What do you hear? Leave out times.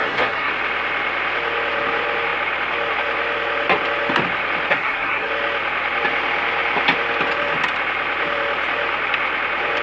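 Iveco truck engine and crane hydraulics running steadily while the scrap grapple bites into the roof of a wrecked Peugeot 306.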